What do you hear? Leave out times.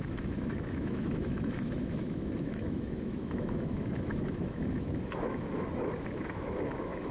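Mountain bike rolling downhill on a loose gravel track, heard from a camera mounted on the bike or rider: a dense low rumble of tyres on stones and wind on the microphone, with scattered small clicks and rattles.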